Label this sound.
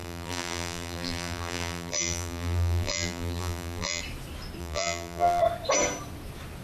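metronome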